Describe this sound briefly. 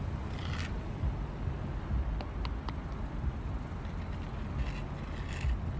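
Felt tip of a squeeze paint marker scraping over rough pavement in several short scratchy strokes as letters are written. Under it runs a steady low rumble.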